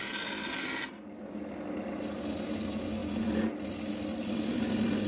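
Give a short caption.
Wood lathe running with a steady hum while a hand-held tool rasps and scrapes against a spinning vase of wood and epoxy resin. The sound breaks off abruptly and restarts several times.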